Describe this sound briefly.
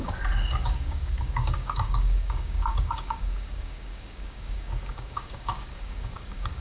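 Computer keyboard being typed on in about four short bursts of key clicks with pauses between, over a low steady hum.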